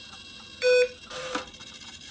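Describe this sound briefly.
Programming beeps from a Kontronik Kolibri 140 LV speed controller, counting through the setting steps for the BEC voltage.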